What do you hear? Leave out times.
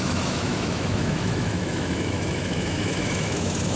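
Road traffic: a large bus drives past close by.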